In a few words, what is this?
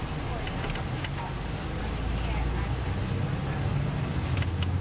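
bus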